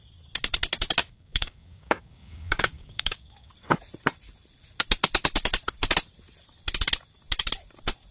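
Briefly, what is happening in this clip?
Hand-tool work on teak boards.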